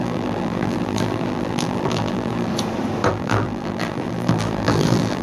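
Hard plastic network cable tester units being handled and set down on a wooden desk: scattered light clicks, with two sharp knocks close together a little past halfway.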